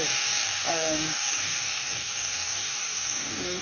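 Beef steak sizzling in a hot, empty frying pan: a steady hiss of searing that began the moment the meat went in.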